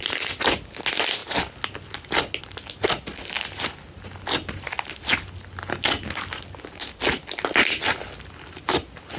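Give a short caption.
Glossy slime being squished, stretched and poked by hand, giving irregular sticky clicks and crackling pops.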